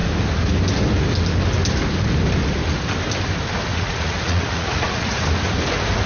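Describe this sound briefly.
Thunderstorm: rain falls steadily, with scattered drops ticking, under low rolling thunder that rumbles almost without a break.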